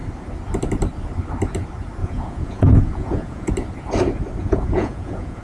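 Scattered computer keyboard keystrokes and clicks, with one louder tap about two and a half seconds in.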